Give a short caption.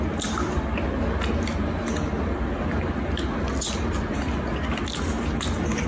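A person eating close to the microphone, biting and chewing grilled egg and fresh leafy herbs. Many small, sharp clicks and crunches come at irregular intervals over a steady low hum.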